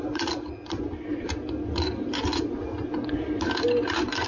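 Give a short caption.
3D-printed plastic parts popping off a printer's glass bed and clacking against each other as they are gathered by hand: a run of sharp, irregular clicks and clatters, over a steady low hum of running printers.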